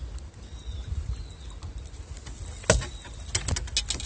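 Low rumble of wind and water around an open boat while a fish is fought on rod and line. About three seconds in comes one sharp knock, followed by a quick run of clicks.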